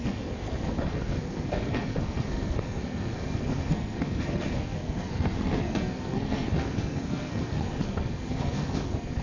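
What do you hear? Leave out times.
Passenger train running, heard from inside a coach: a loud, steady rumble of wheels on rail with irregular clicks and clattering from the wheels and carriage.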